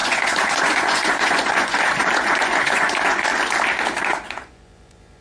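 Audience applauding, many hands clapping at once. The clapping cuts off abruptly about four and a half seconds in, leaving only a faint low hum.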